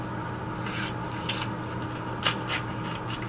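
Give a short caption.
Hands handling small objects out of frame: soft rustling and scraping with scattered light taps and crackles.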